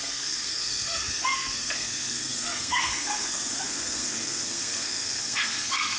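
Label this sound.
puppy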